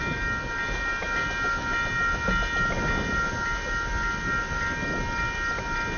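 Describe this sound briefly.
Railway level-crossing warning bell ringing steadily with its lights still flashing after a train has gone by, over a low rumble.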